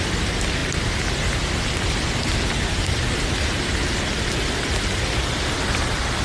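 Steady rain falling, an even hiss with a few sharp drop ticks scattered through it.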